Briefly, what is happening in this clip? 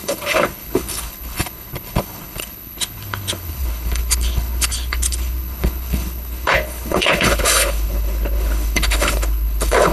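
Marking out lines on wooden pieces at a workbench: short scratching strokes of the marking tool, with scattered clicks, knocks and small metallic clatter as tools and pieces are handled.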